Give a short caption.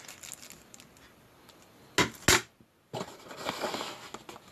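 Plastic wrapping crinkling and rustling in irregular bursts as a boxed 1:200 model airliner and its bagged parts are unpacked by hand, with the cardboard box handled too.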